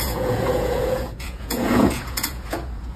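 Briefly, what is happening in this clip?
Handling noise as a filled silicone resin mold is picked up and moved off the work mat.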